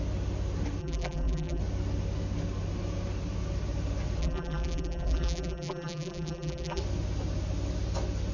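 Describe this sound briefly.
Steady low machine hum of a food truck's running kitchen equipment.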